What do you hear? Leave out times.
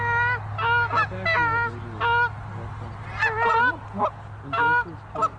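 Canada goose honks.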